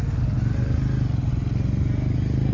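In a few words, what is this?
vehicle engine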